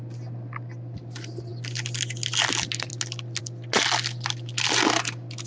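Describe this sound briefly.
Panini Contenders Football foil card packs being torn open and their wrappers crinkled as the cards are pulled out: a run of irregular sharp crinkles and rustles, over a steady low hum.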